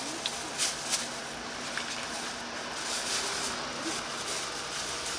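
Thin black plastic carrier bag rustling and crinkling as it is handled and tied around a takeout box, with a few sharper crinkles about a second in. A steady mechanical hum runs underneath.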